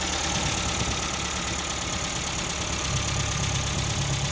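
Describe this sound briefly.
MGB GT's four-cylinder B-series engine idling from cold with a tapping noise, heard close up at the open bonnet.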